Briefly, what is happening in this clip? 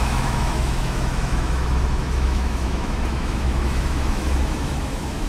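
Town-centre road traffic.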